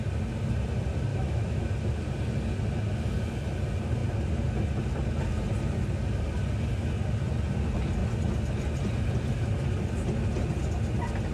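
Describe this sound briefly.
Hyundai 220 excavator's diesel engine running steadily at an even speed, a constant low rumble as heard from the machine's cab.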